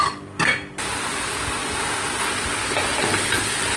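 A wooden spoon knocks a few times against a steel pot of raw lamb, tripe, onion and spices. About a second in, a steady sizzle takes over as the lamb, tripe and onions fry in olive oil, with light scrapes of the spoon stirring them.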